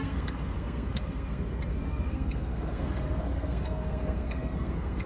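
Truck diesel engine running, a steady low rumble heard from inside the cab. Over it, a short high beep repeats about every two-thirds of a second, typical of a reversing alarm on a truck manoeuvring in a loading yard.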